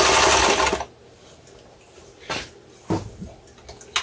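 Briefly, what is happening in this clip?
Singer 431G slant-needle sewing machine running steadily, stitching a cam pattern stitch through denim.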